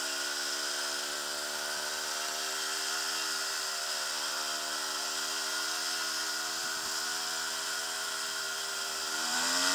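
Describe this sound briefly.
1973 Suzuki TC 125's two-stroke single-cylinder engine running at low speed, its pitch rising and falling as the throttle is worked.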